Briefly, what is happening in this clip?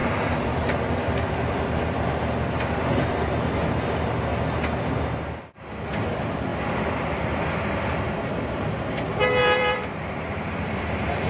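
Diesel engine of a Hino AK8 bus running steadily under way, heard from inside the cabin.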